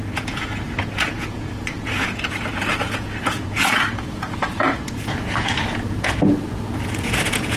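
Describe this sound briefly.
A plastic bag crinkling and rustling as a metal spoon scoops sugar and butter into it, with scattered spoon scrapes and clicks.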